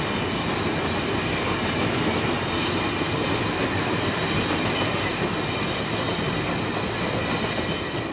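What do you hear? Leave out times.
Amtrak passenger cars rolling past at speed, their wheels clacking over the rail joints with a thin high whine from the wheels.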